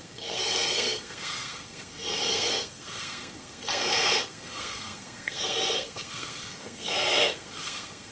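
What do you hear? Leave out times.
A person blowing up a punchball balloon by mouth: a hard breath in.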